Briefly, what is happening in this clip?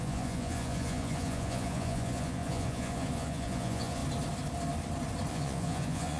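Classic American muscle cars' V8 engines idling and running low through their exhausts as the cars creep past one after another.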